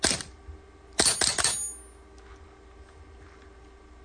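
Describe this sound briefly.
Suppressed .22 LR rifle firing subsonic rounds through a JK Armament 105LT rimfire suppressor: sharp cracks, with the steel spinning target ringing on the hits. Two single shots.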